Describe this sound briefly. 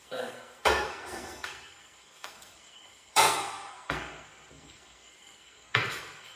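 About six hard knocks and clatters of kitchen cupboard doors and cookware being handled.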